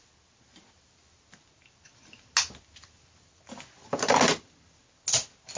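Handling of small makeup items: a sharp click about two and a half seconds in, a louder burst of clicking and rustling a little later, then two short clicks near the end.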